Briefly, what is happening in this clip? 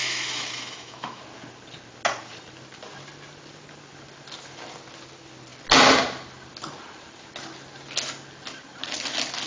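Upright bagless vacuum cleaner running steadily.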